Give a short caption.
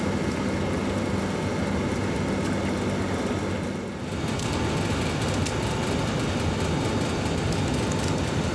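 Ziegra UBE 1500 flake ice machine running: a steady mechanical hum from its refrigeration unit.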